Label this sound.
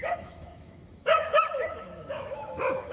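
dog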